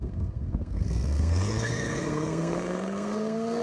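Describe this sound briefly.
1997 Corvette C5's LS1 V8 accelerating hard from a launch.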